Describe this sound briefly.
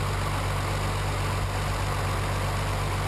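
Turbocharged BMW engine idling steadily and evenly, heard close up in the open engine bay; it is running smoothly ('sweet as a nut') after fresh tuning work such as the valve clearances being reset.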